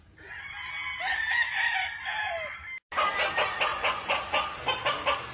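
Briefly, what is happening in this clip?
Gamecocks (roosters) crowing over and over, with several birds calling in turn and overlapping, mixed with clucking.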